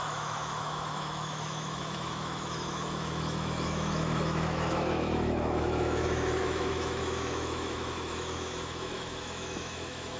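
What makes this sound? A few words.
vehicle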